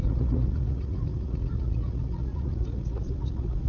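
Steady low road and engine rumble inside the cabin of a Maruti Suzuki WagonR driving along a highway.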